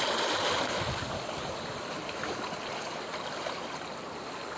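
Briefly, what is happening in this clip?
Small sea waves lapping.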